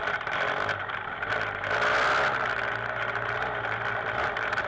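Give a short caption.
Dirt bike engine revving up and down on a trail ride, the throttle rising and falling continuously.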